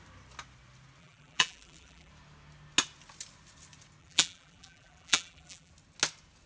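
Machete chopping a wooden branch for firewood: five sharp chops about a second apart, with a few lighter knocks between them.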